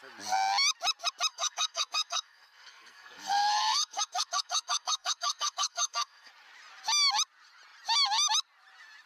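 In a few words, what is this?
goose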